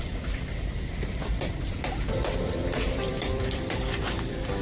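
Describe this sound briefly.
Heavy chopper or cleaver chopping through a large tuna on a wooden table: a string of sharp knocks at irregular intervals.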